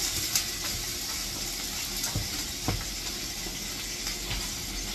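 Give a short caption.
Kitchen cookware and utensils clinking and clattering.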